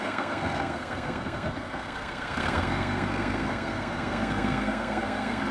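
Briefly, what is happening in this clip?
Caterpillar D3K2 crawler dozer's diesel engine running steadily as it pushes dirt.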